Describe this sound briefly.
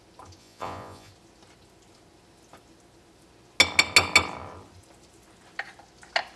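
Kitchen utensils and dishes clattering on a counter.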